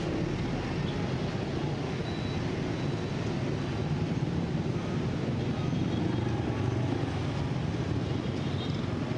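Dense motorbike and scooter traffic streaming across a railway level crossing: many small engines running together with tyre noise, a steady, fairly loud traffic sound.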